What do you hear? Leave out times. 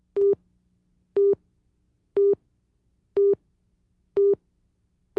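Countdown leader beeps on a broadcast tape master.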